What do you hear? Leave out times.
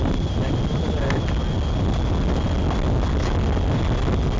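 Strong wind buffeting the microphone: a loud, steady rumble, with a faint steady high-pitched whine and a few light knocks.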